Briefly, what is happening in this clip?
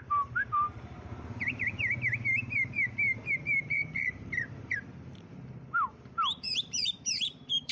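Cucak ijo (green leafbird) singing in full voice: phrase after phrase of fast chirps and trills, with runs of rapid clicking notes and short pauses between phrases.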